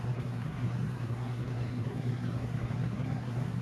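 Steady low hum with an even background hiss, unchanging throughout.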